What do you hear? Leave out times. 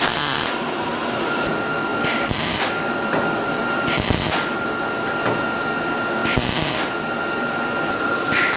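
Welder laying a series of short tack welds on steel sheet metal, joining a formed patch to an inner wheel well.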